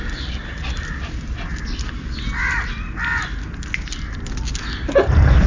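A bird gives two short, harsh calls about halfway through, and another near the end. Around then a low rumble comes in and the level rises. Faint scattered clicks run underneath.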